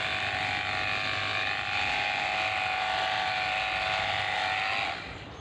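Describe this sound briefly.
Battery-powered backpack sprayer's pump running with the hiss of its spray, in two stretches.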